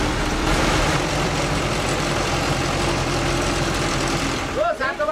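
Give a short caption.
City bus heard from inside the cabin while it drives: a steady engine hum with road noise.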